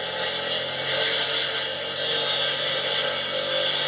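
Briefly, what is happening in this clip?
Solar-powered electric sawmill running and cutting through a wooden board, a steady loud motor hum with a hissing cut.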